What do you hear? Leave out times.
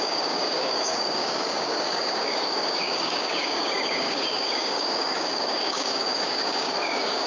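Steady high-pitched drone of insects at two pitches over a constant background hum, with faint scattered bird chirps.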